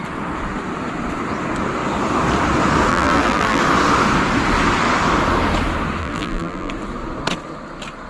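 A car passing on the road: tyre and engine noise swells to a peak around the middle and then fades away. A few footsteps tap on the pavement near the end.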